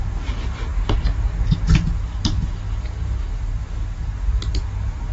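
A handful of sharp, irregularly spaced clicks from a computer mouse and keyboard, over a low steady hum.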